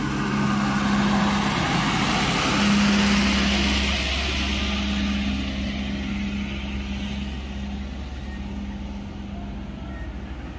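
Motor vehicle engine and road noise, growing louder to a peak about three seconds in, then slowly fading.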